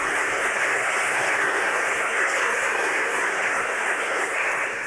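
Audience applause from a full lecture hall: steady clapping that eases off slightly near the end.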